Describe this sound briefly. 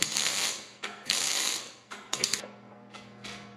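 MIG welder tack-welding a repair on a Farmall M's steel grille.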